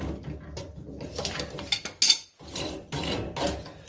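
Metal hand tools clinking and clattering as they are handled and set down, with sharp clanks near the start and a little past two seconds in.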